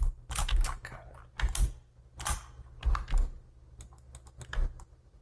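Computer keyboard keys being pressed in an irregular clatter of shortcut keystrokes, thinning out near the end.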